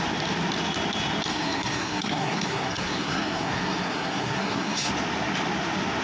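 Steady hiss with scattered light clicks as a wire is worked against the binding post of a transistor inverter; one sharper click comes about four and a half seconds in.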